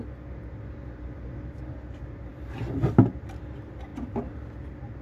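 Knocks and clatter from a CRT TV circuit board being handled while a coil is desoldered, with one loud knock about three seconds in and a few lighter clicks, over a steady low hum.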